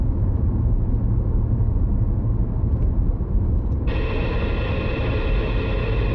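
Steady road and tyre rumble inside a moving car's cabin. About three and a half seconds in, a CB radio's loudspeaker abruptly opens up with a steady rush of FM static over it.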